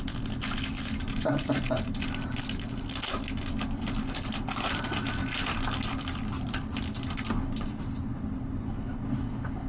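A Topps Finest baseball card pack wrapper crinkling and tearing as it is opened by hand, in quick irregular rustles that thin out near the end.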